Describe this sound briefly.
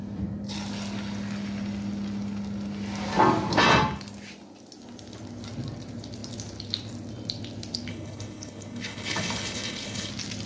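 Chicken shami kababs coated in beaten egg shallow-frying in hot oil in a nonstick pan, sizzling steadily.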